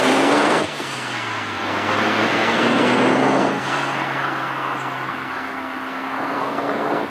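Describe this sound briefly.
Nissan R32 Skyline GT-R with an HKS 2.8-litre stroker straight-six accelerating hard. The engine note climbs through the revs.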